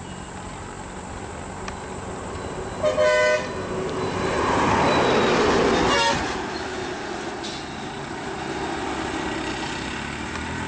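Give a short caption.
Vehicle engines idling on a road.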